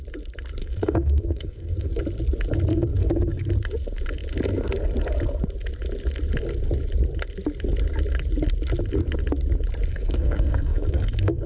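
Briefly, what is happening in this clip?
Underwater noise picked up by a submerged camera.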